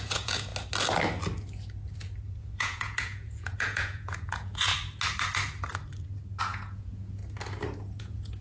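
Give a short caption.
Plastic toy fruits and vegetables being cut apart with a plastic toy knife on a plastic cutting board: clusters of sharp clicks, taps and short scraping rasps as the knife slides through and the pieces are separated and set down.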